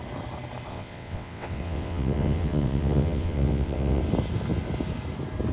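Motors and propellers of a multirotor agricultural drone running, a steady hum over a low rumble that grows louder about two seconds in.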